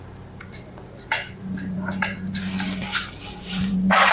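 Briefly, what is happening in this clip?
Scattered faint clicks and light metallic taps of small parts and tools being handled around an engine's intake manifold.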